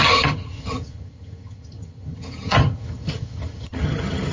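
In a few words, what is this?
workshop knocks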